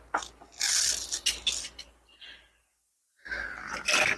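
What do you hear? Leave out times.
Clicks, knocks and scraping rustles of a printer's controller circuit board and its sheet-metal mounting being handled and worked loose from its slot.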